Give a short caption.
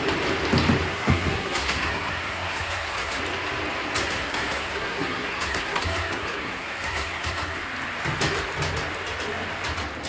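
H0-scale model passenger coaches rolling over the layout track, with many light clicks from the wheels on the rails. A low, pigeon-like cooing comes and goes throughout.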